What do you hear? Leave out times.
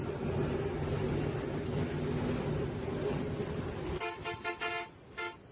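Bus engine and road noise inside the moving bus, with a vehicle horn tooting.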